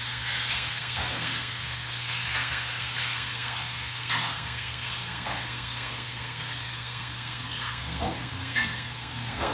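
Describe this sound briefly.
Food sizzling in a hot frying pan, with a few short clicks and taps scattered through, over a steady low hum.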